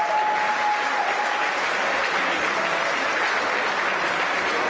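Audience applauding steadily for the fighters, with a single held note fading out in the first second or two.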